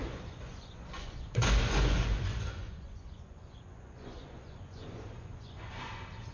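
A single heavy thud about one and a half seconds in, trailing off over about a second, over a low steady background.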